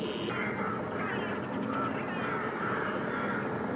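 Crows calling repeatedly, short calls starting about a second in, over a low steady background noise of the outdoors.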